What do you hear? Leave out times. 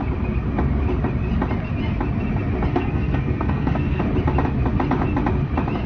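Electric commuter train running at speed, heard from inside the front car: a steady, loud rumble of wheels on rail, with frequent clicks as the wheels cross rail joints.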